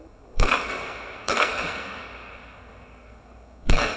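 Three shots from .22 rimfire smallbore target rifles: two about a second apart, then a third a couple of seconds later, the loudest. Each is a sharp crack with a reverberating tail that dies away over about a second.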